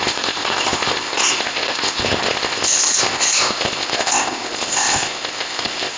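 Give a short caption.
Steady rain pattering on a tarp, broken by scattered sharp clicks and clinks as camping gear is unpacked and handled, including a metal mosquito-coil case.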